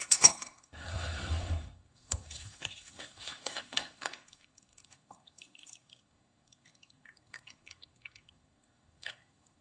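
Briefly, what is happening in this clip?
Liquid poured into a drinking glass among scattered knocks, clicks and rustles of small metal parts and containers being handled on a workbench.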